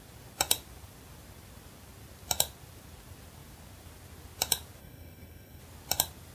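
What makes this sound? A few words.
computer mouse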